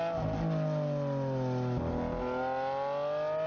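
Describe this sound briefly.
Lamborghini Aventador's V12 engine under hard acceleration, heard from the driver's seat. After a rougher stretch of engine and road noise, it revs repeatedly, the pitch climbing and dropping over and over.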